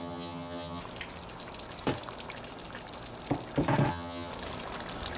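Oxtail stew simmering in a pot, a steady low bubbling, with a few sharp knocks about two seconds in and a louder short cluster of them around four seconds.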